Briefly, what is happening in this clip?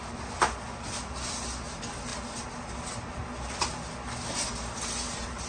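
Rustling of packing material as crib parts are unpacked from their box.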